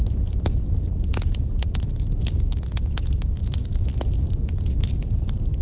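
Wood fire crackling: irregular sharp pops and snaps over a steady low rumble.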